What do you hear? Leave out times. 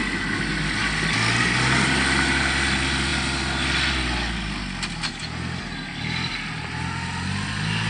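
Kubota B2100 compact tractor's three-cylinder D1005 diesel engine running as the tractor is driven about.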